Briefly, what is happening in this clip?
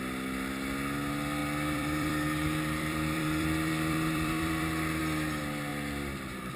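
Yamaha snowmobile engine running under way, its pitch climbing and falling with the throttle.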